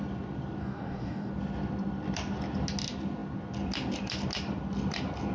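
Sharp plastic clicks and taps from the opened electric drill's housing and parts being handled, about ten in all, starting about halfway through.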